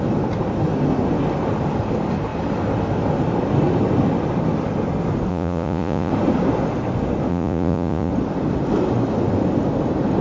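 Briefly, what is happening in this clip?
Steady rushing background noise, even throughout with no distinct events.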